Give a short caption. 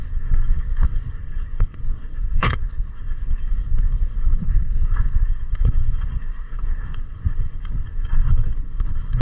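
Mountain bike ridden over a rocky dirt single track, heard through a camera mounted on the rider or bike: a steady low rumble of vibration and air on the microphone, with frequent knocks and rattles as the tyres hit rocks.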